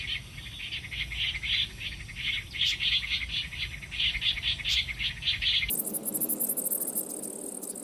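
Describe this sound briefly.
Rapid, repeated bird chirping over a low rumble.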